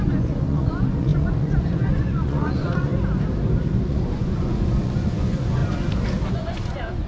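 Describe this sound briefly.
Outdoor city ambience.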